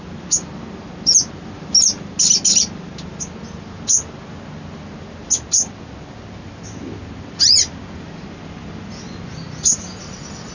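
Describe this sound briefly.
Male olive-backed sunbird calling.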